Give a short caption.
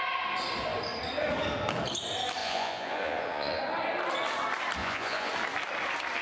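Basketball game in a reverberant gymnasium: a ball bouncing on the wooden court, with voices of players and spectators calling out throughout.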